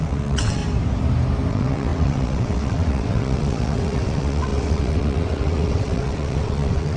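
Steady low vehicle rumble with a faint steady hum, and a brief sharp noise just under half a second in.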